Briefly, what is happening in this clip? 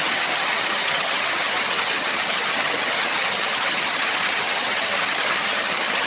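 Steady rush of river water pouring over a low concrete weir and splashing below, an even hiss with no breaks.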